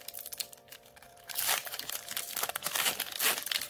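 Foil Pokémon booster-pack wrapper crinkling as it is pulled open by hand, a dense crackle that gets louder about halfway through.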